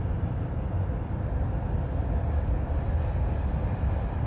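Insects trilling steadily in the background, a high, fast-pulsing buzz, over a low rumble.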